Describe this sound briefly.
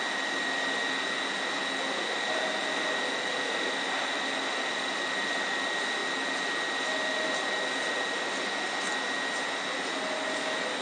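R62A subway train standing at the platform with its doors open, giving a steady hum with a high, steady whine.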